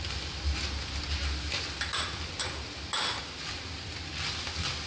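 Minced meat frying in a nonstick pan, sizzling lightly as a silicone spatula stirs and scrapes it, with several sharp clicks and taps against the pan, the loudest about three seconds in.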